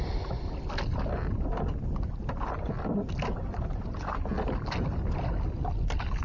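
Small wooden boat afloat on the sea: a steady low rumble of wind on the microphone, with irregular small slaps and knocks of water and handling against the hull, several a second.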